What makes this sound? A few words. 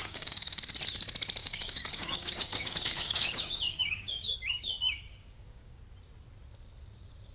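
birds and bleat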